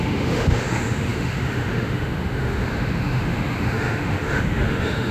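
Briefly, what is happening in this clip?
Steady outdoor background noise with a low hum, broken by three brief thumps on the handheld phone's microphone.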